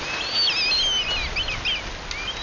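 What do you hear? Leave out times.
Songbird singing: quick, twittering phrases of high chirps and trills, four or so bursts with short gaps between them, over a soft outdoor hiss.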